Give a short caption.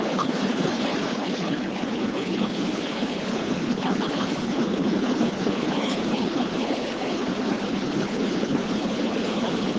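Ocean surf breaking and washing up a sandy beach: a steady rush of waves.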